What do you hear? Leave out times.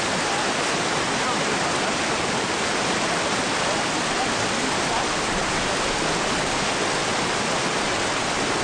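A rocky mountain river rushing over rapids, a steady hiss of flowing water.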